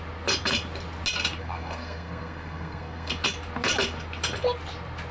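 Office chair parts being pressed and knocked together during assembly: a handful of sharp clicks and knocks in small clusters, as a part is pushed in until it clicks into place.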